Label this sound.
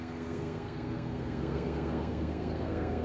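airplane engine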